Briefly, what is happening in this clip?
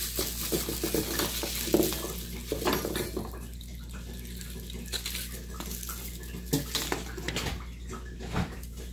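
Scattered light clicks and knocks of a knife and small pearl onions on a plastic cutting board.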